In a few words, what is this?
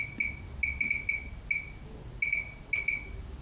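Geiger counter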